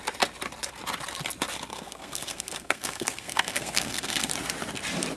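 Plastic wrapping and foil booster packs crinkling and crackling as hands handle a freshly unwrapped trading card box: a continuous run of irregular sharp crackles.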